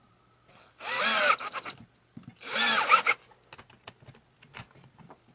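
Power drill run in two short bursts, about a second and two and a half seconds in, driving into a wooden block, followed by a few light clicks and taps of handling.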